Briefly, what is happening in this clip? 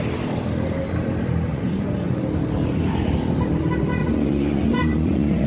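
Motorcycle engines running in street traffic while riding along.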